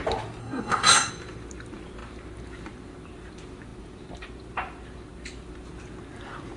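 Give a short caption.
Wooden chopsticks working through popcorn in a glass bowl: scattered clicks of the sticks against the glass and light crackle of the popped kernels.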